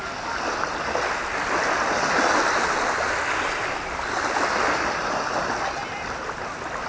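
Small waves washing up onto a sandy beach, a soft rush that swells and fades every few seconds.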